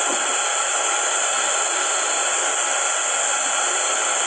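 Steady radio static hiss from a Philips RR-498 boombox's speaker, tuned between stations.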